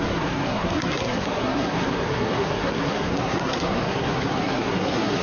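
Steady winter wind blowing, an even rushing noise with faint light ticks here and there.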